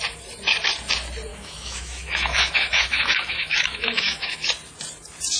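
Scissors cutting paper, faint, as a series of short, irregular snips while the paper is turned.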